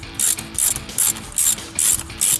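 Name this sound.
ratchet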